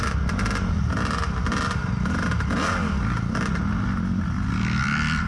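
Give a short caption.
Kawasaki KDX220 two-stroke single-cylinder dirt bike engine revving up and down as it is ridden along the trail, the pitch rising and falling many times, with rattle and clatter from the bike over the ground.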